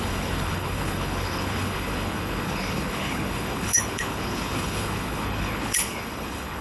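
Lid of a brass Armor Zippo lighter clicking open with a short metallic ring, two quick clicks a little after three and a half seconds in, then snapping shut with a third ringing click about two seconds later, over a steady low rumble.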